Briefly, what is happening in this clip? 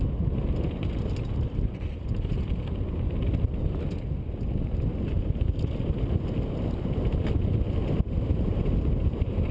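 Wind buffeting a helmet-mounted GoPro mixed with the rattle of a downhill mountain bike over a rough dirt and rock trail: a loud, steady rush with frequent small knocks.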